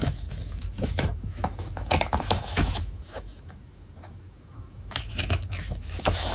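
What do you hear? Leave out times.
Plastic packaging being torn and crinkled off a DVD box set, in four bursts of crackling with short pauses between them.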